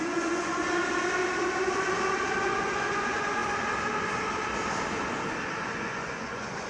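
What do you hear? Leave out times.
Metro train pulling out of an underground station and accelerating away: its traction motors whine with several tones rising steadily in pitch over the steady noise of wheels on rails.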